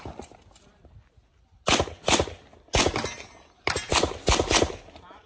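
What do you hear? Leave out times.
Pistol shots fired rapidly in pairs and short strings during a practical shooting stage.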